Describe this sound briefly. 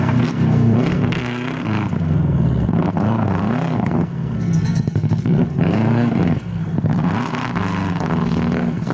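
Rally cars driven flat out past the spectators, one clip after another: engines revving high and dropping back with each gearshift and lift.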